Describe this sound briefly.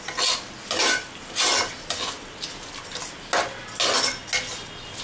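Stainless steel spatula scraping and stirring eggs in a non-stick pot.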